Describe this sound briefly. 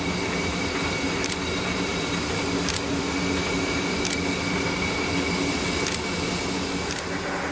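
Steady mechanical hum of railway equipment at a station.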